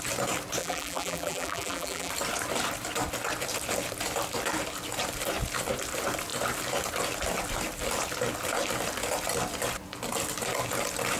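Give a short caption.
Hand-held wire whisk beating an egg into creamed butter and sugar in a glass bowl: a fast, irregular run of clicks and scraping as the wires hit the glass and churn the batter.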